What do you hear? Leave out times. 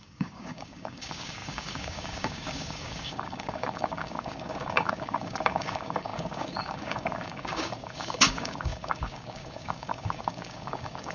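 A pot of curry boiling hard.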